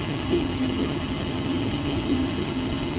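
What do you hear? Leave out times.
Steady electrical hum of running aquarium equipment, with a low fluttering rumble and a few faint clicks.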